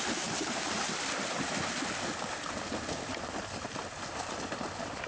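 A horse cantering through shallow water, its hooves splashing in quick repeated strokes, growing fainter near the end as it moves away.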